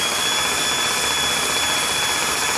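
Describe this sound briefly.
Light metal clicks and clatter from fitting the valves with a valve spring compressor.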